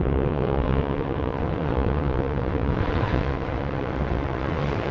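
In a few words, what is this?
race truck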